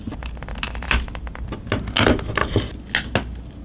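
ROG Phone 3's cracked AMOLED display being pried off the frame with a metal pry tool, its adhesive letting go in sharp snaps and crackles. There are loud snaps roughly once a second, with small crackles between them.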